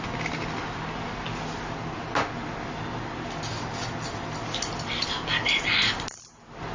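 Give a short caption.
Handheld battery milk frother whirring steadily as it whips coffee, sugar and water into foam in a glass mug.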